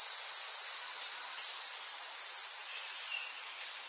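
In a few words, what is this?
insects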